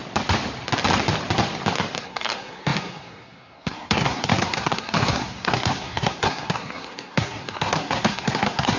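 Aerial fireworks display: a dense, rapid volley of shell bursts and crackling. It thins into a brief lull about three seconds in, then breaks out again abruptly into a fast barrage.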